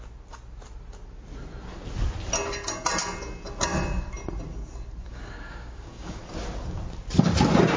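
Clinks and rattles of small metal fittings and a hand tool being handled at a brass shower valve body, with faint ticks at first, a busier stretch about two to four seconds in, and a louder clatter about seven seconds in.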